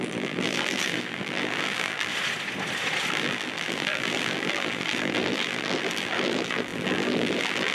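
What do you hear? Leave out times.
Brick and masonry cracking and clattering down as a hydraulic excavator's demolition grapple tears apart a brick wall, a continuous crunching rubble noise full of short knocks.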